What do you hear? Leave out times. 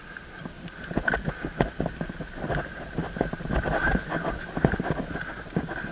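Mountain bike ridden over a rough forest trail, heard from a head-mounted camera.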